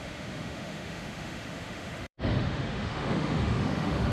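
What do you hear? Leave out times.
Waterfall rushing: Blakiston Falls pouring through a rock gorge, a steady dense noise of falling water.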